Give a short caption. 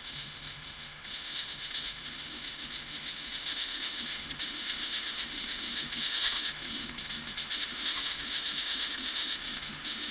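Steady underwater crackling and fizzing hiss, heard through an underwater camera in lake water.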